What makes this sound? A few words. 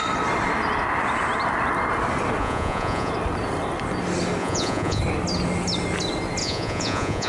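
gate latch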